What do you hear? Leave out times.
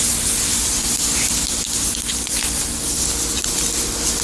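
Small wood campfire crackling, with sharp pops at irregular times throughout.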